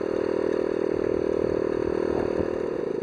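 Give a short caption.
Honda Z50Z Monkey's small single-cylinder four-stroke engine running as the minibike is ridden.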